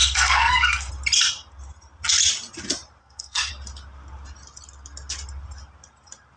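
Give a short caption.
Budgerigars chirping and warbling.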